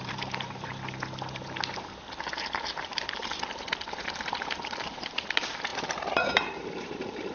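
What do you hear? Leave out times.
Dakbokkeumtang, Korean spicy braised chicken, bubbling at a simmer in a cast-iron pot, with a wooden spoon stirring the pieces.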